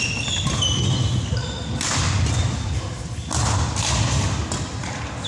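Court shoes squeaking briefly on a wooden sports-hall floor and footsteps thudding as badminton players walk back into position, with a couple of sharp knocks that echo in the hall.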